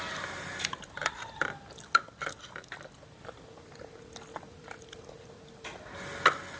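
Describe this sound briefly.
Metal spoons and forks clinking and scraping against plates during a meal, with chewing; a scatter of sharp clicks.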